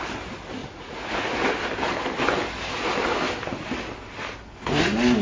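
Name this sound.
fabric rustling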